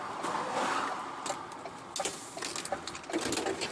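Lorry cab noise on the move: a steady road and engine rumble. From about halfway through, a run of sharp, irregular clicks and rattling knocks is heard over it.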